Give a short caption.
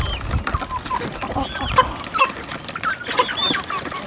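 A flock of hens clucking steadily while pecking feed from a plastic trough, with sharp taps scattered throughout.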